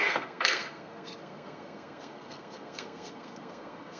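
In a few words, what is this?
milling machine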